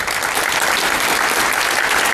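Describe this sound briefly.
Audience applauding, many hands clapping.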